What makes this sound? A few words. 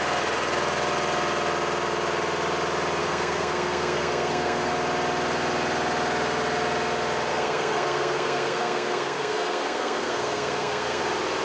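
lift truck engine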